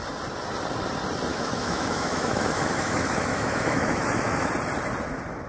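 Large anar (flower-pot fountain firework) hissing as it sprays sparks, growing louder and then fading out near the end as it burns down.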